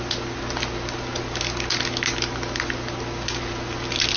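Plastic sauce pouch crinkling in short, scattered crackles as it is squeezed and wrung to push out the last of the sauce.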